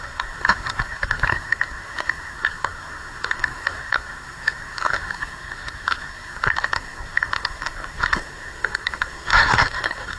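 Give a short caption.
Skis sliding and scraping over hard-packed snow, with scattered irregular clicks and knocks.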